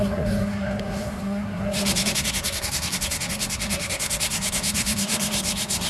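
A wooden hand drill spun between the palms into a driftwood hearth board, rasping wood on wood in a fast, even rhythm of about five strokes a second from about one and a half seconds in. This is light, fast warm-up drilling to heat the friction-fire kit before bearing down for a coal. A steady low hum sits underneath.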